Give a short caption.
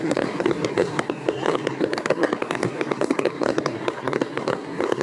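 Fireworks display.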